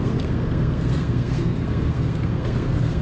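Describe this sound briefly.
Steady low hum of background noise, with a few faint clicks.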